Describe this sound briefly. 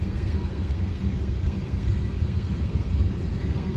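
Railroad tank cars of a freight train rolling past on steel rails: a steady, low rumble of wheels and trucks with a light clatter over the rails.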